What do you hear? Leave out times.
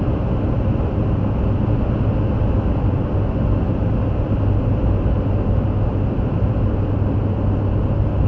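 Steady road noise from a car cruising at highway speed, tyre and engine drone heard from inside the cabin, with no change in pitch or level.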